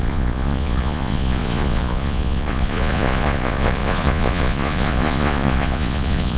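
Pool water splashing from a swimmer's small flutter kicks as he glides face-down in the arrow position, the splashing thickening about two and a half seconds in, over a steady low rumble.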